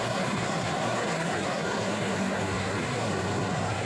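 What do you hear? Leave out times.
Liebherr R 996 mining excavator running steadily under load as it digs and swings, slowly growing quieter over the stretch.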